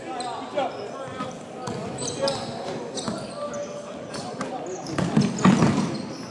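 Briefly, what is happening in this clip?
Sounds of a basketball game in play in an echoing indoor gym: a basketball bouncing on a hardwood court, short high-pitched sneaker squeaks, and indistinct shouts from the players.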